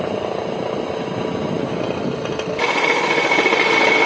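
Power drill with a masonry bit running steadily as it bores up through the roof. About three seconds in it grows louder, with a high steady whine, as the bit grinds through the metal roof panel.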